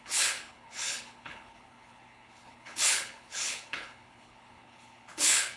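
A man breathing hard in sharp pairs, in and out, with each barbell forward lunge. Three pairs come about two and a half seconds apart.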